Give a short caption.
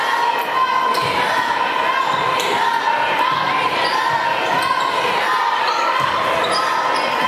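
Live women's basketball game in a gym: a basketball bouncing on the hardwood floor and other short knocks of play, under steady crowd and player voices.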